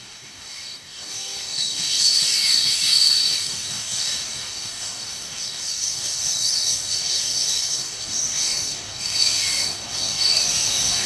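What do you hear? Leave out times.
Union Pacific coal hopper cars rolling past at close range, their steel wheels squealing in high tones over a steady rumble of wheels on rail.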